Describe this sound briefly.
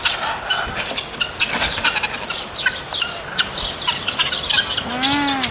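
Birds calling: many short chirps throughout, with two longer calls later on that rise and fall in pitch, over scattered sharp clicks.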